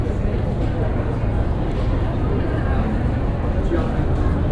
Athens, Syntagma Square - entrance to metro platforms on Syntagma Square
binaural. late afternoon. lots of people on the station going towards and from the platforms. (sony d50 + luhd PM01bins)
6 November 2015, ~18:00